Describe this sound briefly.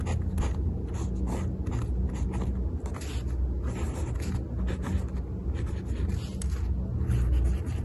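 Pen scratching on lined paper in quick, irregular strokes as someone writes by hand in cursive, heard close up over a low steady hum.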